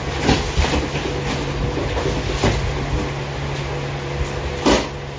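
Large cardboard TV carton being handled and lifted: scattered knocks and scrapes, with one sharp, louder knock about four and a half seconds in, over a steady low hum.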